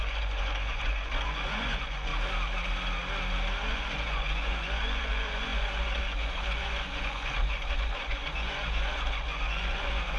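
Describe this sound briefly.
Alumicraft Class 10 single-seat off-road race buggy's engine running hard, its revs rising and falling again and again as it drives over sand tracks. It is heard from an onboard camera under a loud, steady rush of noise.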